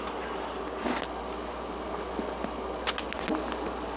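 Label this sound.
clicks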